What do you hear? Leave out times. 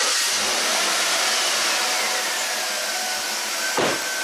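A 2012 Chevy Tahoe's V8 starts up suddenly and runs at a steady idle.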